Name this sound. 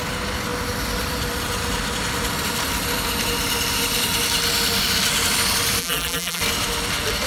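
traffic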